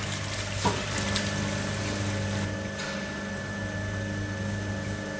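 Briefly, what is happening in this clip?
Stainless steel batch pasteuriser running its pasteurising program: a steady low machine hum under a steady hiss, with a couple of small clicks.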